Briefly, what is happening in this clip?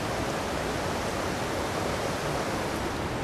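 Rushing water of a mountain torrent.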